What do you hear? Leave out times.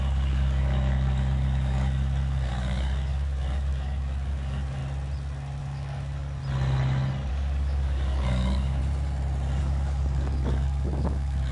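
Diesel engines of a small Komatsu D20A crawler dozer and a dump truck running steadily, a low drone throughout.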